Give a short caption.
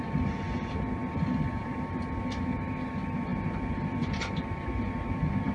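Inside a passenger coach of a Class 91-hauled electric train on the move: a steady rumble of wheels on rail with a constant hum and a few sharp clicks from the track now and then.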